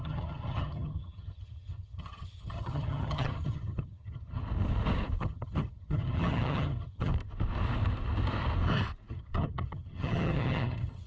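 Wind buffeting an outdoor camera microphone: loud, gusty rumbling that surges and drops irregularly, mixed with some handling rustle.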